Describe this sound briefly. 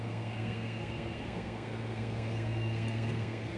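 SEPTA electric regional rail train standing at the platform, its onboard equipment giving a steady low hum.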